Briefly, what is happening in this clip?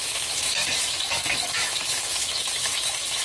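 Noodles and vegetables sizzling in a hot frying pan as sauce is stirred through with a ladle: a steady hiss broken by a few sharp clinks of the ladle against the pan.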